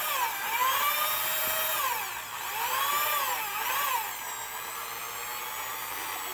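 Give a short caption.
Electric drill used as a paint-style mixer, its bit spinning in a bucket of foamy liquid soap.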